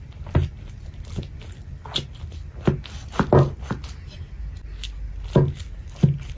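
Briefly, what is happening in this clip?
A metal knife and server cutting through the crisp baked cheese top of a layered dish and scraping and knocking against its metal baking tin: irregular sharp clicks and scrapes, with short crunching stretches.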